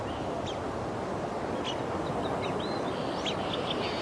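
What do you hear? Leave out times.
A steady rushing wash of noise, like surf.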